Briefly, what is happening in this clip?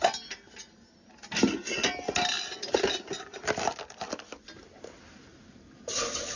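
Stainless steel cooking pot and lid clattering and knocking as they are handled.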